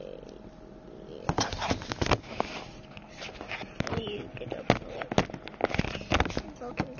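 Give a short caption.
A hollow-frame plastic 3x3 puzzle cube being turned by hand: quick runs of plastic clicks and rattles as its layers are twisted.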